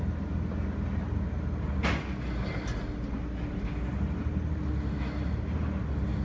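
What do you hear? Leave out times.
Åkerman crawler excavator's diesel engine running steadily while its bucket breaks up old quay paving, rails and sleepers, with scattered clanks and scrapes of metal.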